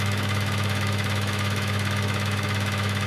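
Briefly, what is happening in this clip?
Cine film projector running: a steady motor hum with a fast, even clatter of the film-advance mechanism.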